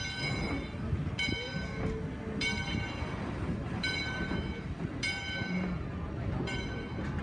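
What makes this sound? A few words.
locomotive bell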